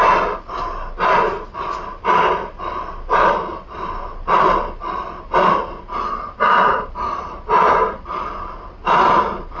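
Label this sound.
breathing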